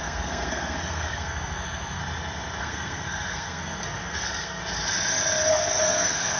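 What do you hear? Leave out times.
Electric wood lathe running steadily.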